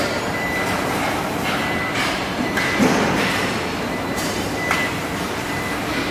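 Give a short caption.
Steady machinery noise of an automotive body-welding line.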